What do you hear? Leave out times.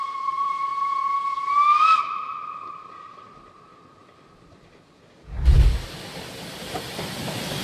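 Steam train passing close by.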